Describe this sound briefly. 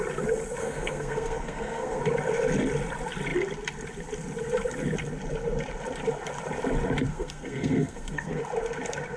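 Muffled underwater sound of a submerged camera: water sloshing and gurgling around it, over a steady hum.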